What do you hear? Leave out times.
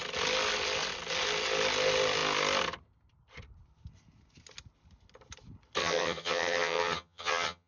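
Electric ratchet running, tightening a car battery's hold-down nut, with a steady motor whine.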